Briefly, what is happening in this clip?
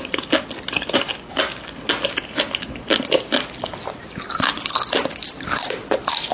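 Close-miked eating with no talking: wet chewing and popping of sea grapes, with many short crisp bites and crunches.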